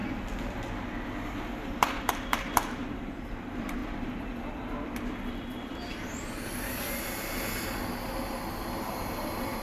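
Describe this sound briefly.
Continuous band sealer running.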